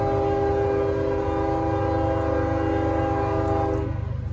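CSX diesel freight locomotive's air horn sounding one long blast, a chord of several notes held steady, over a low rumble. It cuts off about four seconds in.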